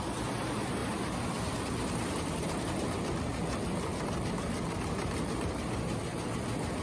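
Multi-head computerised embroidery machine running, its needle heads stitching with a fast, even mechanical rattle at a steady level.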